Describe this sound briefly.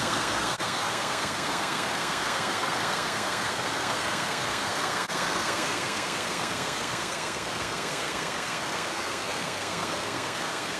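Steady rushing of a small forest creek running over rocks and fallen logs.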